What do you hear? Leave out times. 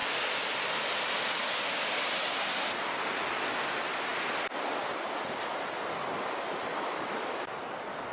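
Steady rushing of fast-flowing water, a loud even hiss without rhythm. It shifts abruptly in level a few times.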